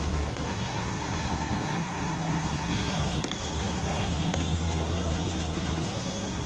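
Steady street traffic rumble from passing and idling vehicles. A few sharp clicks come through in the middle, from a spoon stirring puffed rice in a plastic cup.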